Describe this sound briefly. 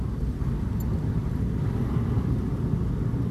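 Car being driven, heard from inside the cabin: a steady low rumble of road and engine noise.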